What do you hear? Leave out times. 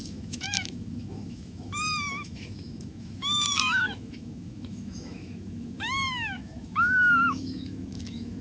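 Newborn kittens mewing as the mother cat licks them.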